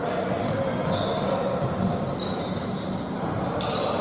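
Indoor basketball game in play: the ball bouncing on the court, with short, high sneaker squeaks scattered throughout over a steady din of gym noise.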